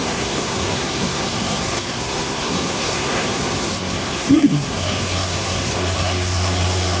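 A steady low hum with an even hiss behind it throughout. About four and a half seconds in, a short hummed "mm" from the eater, rising and then falling in pitch.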